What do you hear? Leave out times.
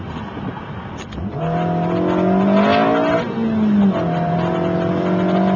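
Honda Civic engine, heard from inside the cabin, driven hard on a timed run. Its pitch rises and falls again and again as it accelerates and lifts.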